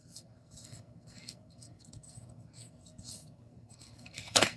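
Paper being handled on a planner page: faint scattered rustles and light taps, then a few louder, crisp paper sounds near the end.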